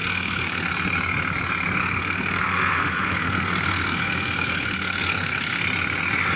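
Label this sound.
engine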